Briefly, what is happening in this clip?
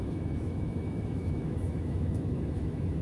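Jet airliner cabin noise heard from a window seat beside the wing: a loud, steady low rumble of the turbofan engines and airflow, with a faint thin high whine above it.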